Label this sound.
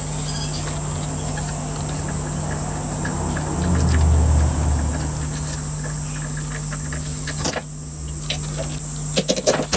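electrical whine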